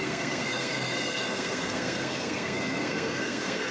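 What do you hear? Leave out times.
Loaded railroad flatcars rolling past close by: a steady rumble and rattle of steel wheels on rail. A continuous high squeal from the wheels runs over it.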